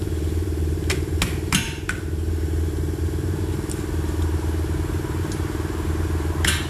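A steady low machine drone runs throughout, with short sharp metal clicks from the brake caliper being handled and seated over the new pads, about four around a second in and a couple more near the end.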